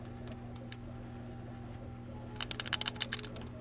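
Printed PLA ball rattling inside its printed cage as the part is turned: a few faint clicks, then a quick run of light plastic clicks a little past halfway, over a faint steady hum.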